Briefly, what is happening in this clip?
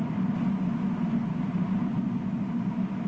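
Steady low hum, even and unchanging, with a faint higher tone above it.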